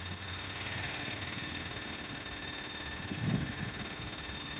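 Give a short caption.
Level-crossing warning bell ringing steadily, the signal that the barriers are down for an approaching train.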